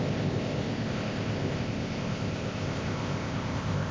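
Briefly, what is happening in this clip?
Rushing mountain stream tumbling over rocks, a steady rush of water.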